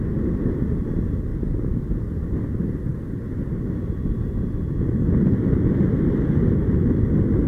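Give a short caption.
Airflow buffeting an action camera's microphone during paraglider flight.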